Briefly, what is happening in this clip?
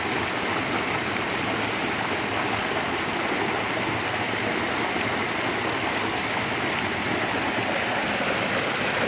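A small waterfall cascading over boulders and splashing into a rocky pool.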